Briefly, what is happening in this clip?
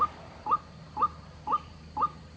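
A bird lure call played through a small speaker.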